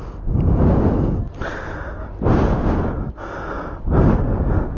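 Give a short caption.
A person breathing hard right at the microphone.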